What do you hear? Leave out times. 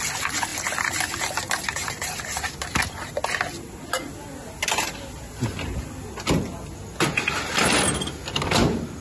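Carbonated soda poured from a glass bottle into a steel pot, fizzing hard.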